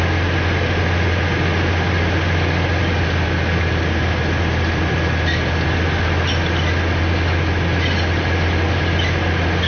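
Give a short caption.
Alishan Forest Railway train heard from the driver's cab.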